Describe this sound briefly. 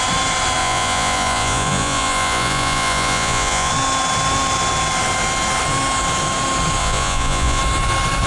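21-volt cordless drill driving the propeller shaft of a drill-powered outboard boat motor, running flat out with a steady high-pitched whine whose pitch wavers slightly. A steady hiss runs beneath it.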